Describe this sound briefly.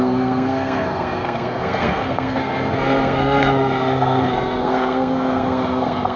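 OS 160 two-stroke engine of a radio-controlled QuiQue Yak model plane running in flight.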